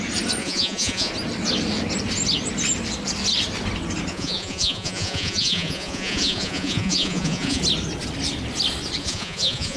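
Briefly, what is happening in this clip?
Small birds chirping repeatedly, many quick high chirps throughout, over a steady low background noise.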